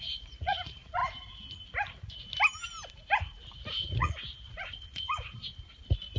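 Dog barking in short, high yips, repeated roughly every half second to a second, with one longer drawn-out yelp about two and a half seconds in.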